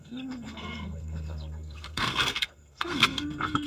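Chickens clucking in short, low calls, with a brief scraping noise about two seconds in.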